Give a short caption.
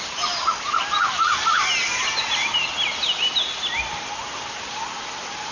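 Rainforest ambience: birds calling over a steady hiss of rain.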